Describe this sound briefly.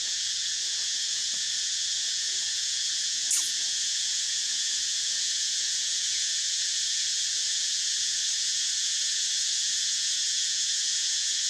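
Steady, high-pitched insect chorus droning without a break.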